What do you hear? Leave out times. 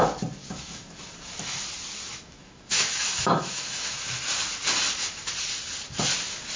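Cellophane bag crinkling and rustling as a slab of butter inside it is rolled flat with a wooden rolling pin and pressed and smoothed by hand into an even rectangle.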